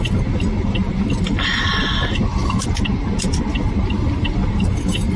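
Steady low rumble of a car cabin, with faint evenly spaced ticks, about three a second. About one and a half seconds in comes a short hissing slurp as a frozen drink is sucked through a straw.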